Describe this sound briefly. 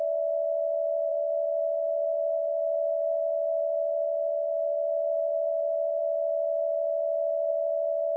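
Emergency Alert System test.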